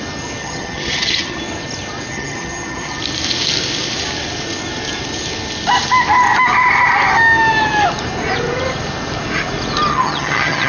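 A rooster crowing once, about five and a half seconds in: a pitched call lasting about two seconds that ends in a falling note.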